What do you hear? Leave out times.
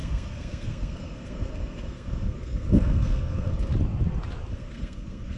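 Footsteps on pavement and handling knocks from a walking camera: irregular low thumps, a few louder ones, over a steady low rumble.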